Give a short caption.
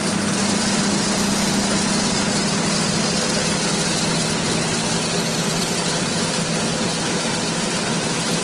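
John Deere 9770 STS combine harvester running steadily while harvesting faba beans.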